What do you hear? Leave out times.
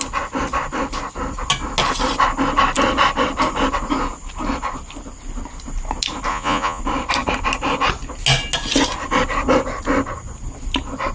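Rottweiler panting close by, with a few sharp clicks here and there.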